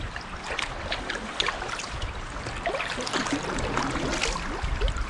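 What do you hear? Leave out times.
Kayak paddling: the blades of a double-bladed paddle dipping into and pulling through calm river water, with irregular splashes and drips, over a low rumble.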